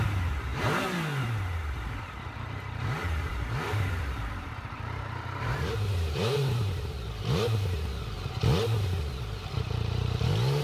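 Yamaha MT-09 Tracer's three-cylinder engine free-revving in neutral. The throttle is blipped about eight times, each rev rising quickly and falling back to idle.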